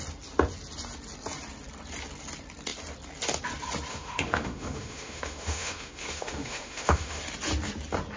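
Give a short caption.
Plastic packaging rustling and crinkling as a small cardboard box is pulled out of it and handled, with irregular taps and knocks of the box against a hard surface.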